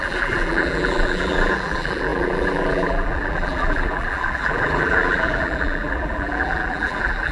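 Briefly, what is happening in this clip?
Go-kart engine heard from onboard while driving, repeatedly rising in pitch as it accelerates and falling back as the throttle lifts, over a steady high-pitched hum.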